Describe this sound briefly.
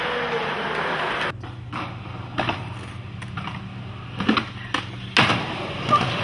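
Skateboard on concrete.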